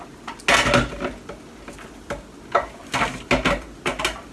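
Hard plastic parts of a Black & Decker food processor clicking and knocking as they are handled and fitted against the base: a string of short, sharp clicks and taps, the loudest cluster about half a second in.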